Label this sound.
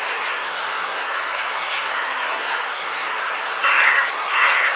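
bird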